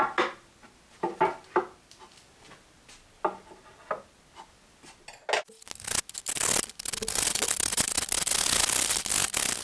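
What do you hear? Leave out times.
Hand plane cutting along the edge of a wooden board held in a bench vise.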